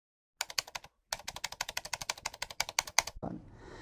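Rapid computer-keyboard typing clicks, about a dozen keystrokes a second, with a brief pause about a second in, stopping abruptly about three and a half seconds in.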